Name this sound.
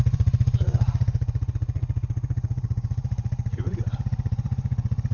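ATV engine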